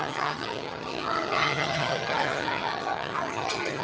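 Many children's voices shouting and calling over one another during play, echoing in a large indoor hall.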